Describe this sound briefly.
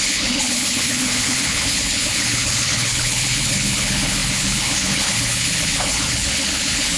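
Gravity-feed air spray gun hissing steadily as compressed air atomises finish onto a wooden armchair.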